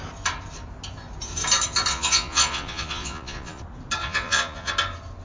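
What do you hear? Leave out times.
Socket ratchet wrench clicking in quick runs while tightening the nuts of a U-bolt exhaust clamp, about four runs with short pauses between.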